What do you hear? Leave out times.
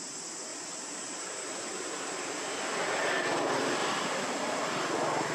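Steady high-pitched drone of insects.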